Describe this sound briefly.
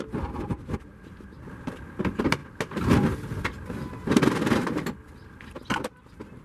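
Hard plastic tool cases being handled in a pickup's load bed: a string of knocks and clatters as they are set down and bumped.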